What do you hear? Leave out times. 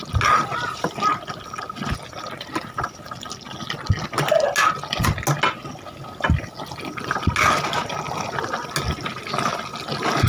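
Spatula stirring a chicken and potato curry in a wok, clicking and scraping against the pan again and again, while the thick gravy bubbles and sloshes as it simmers.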